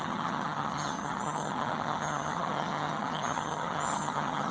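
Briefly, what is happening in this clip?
Outdoor ambience.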